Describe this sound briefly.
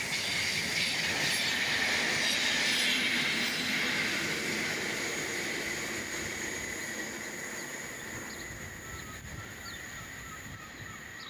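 Class 73 electro-diesel locomotives sound their two-tone horn.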